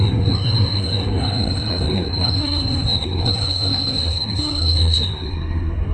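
Metrolink bilevel commuter train rolling past the platform, its wheels giving a steady high-pitched squeal over a low rumble. The squeal cuts off suddenly about five and a half seconds in as the last car clears.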